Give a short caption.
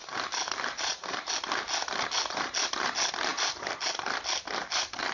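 Belscoop hand-held pull-cord chopper worked by repeated pulls of its string: the blades spin inside the plastic bowl, chopping garlic and shallots, in a fast, even rhythm of rasping strokes.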